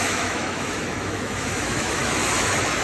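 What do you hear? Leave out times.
Steady rushing din with a constant low hum inside an empty steel liquid-mud tank of an offshore supply vessel.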